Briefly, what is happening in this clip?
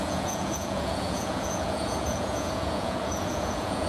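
Three-section 3ES4K 'Donchak' DC electric freight locomotive approaching and passing close by.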